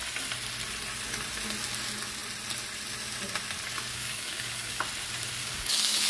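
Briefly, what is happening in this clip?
Sausage patties frying in a pan.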